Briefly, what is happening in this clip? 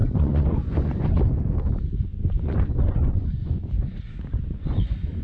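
Wind buffeting the camera microphone on an exposed hillside.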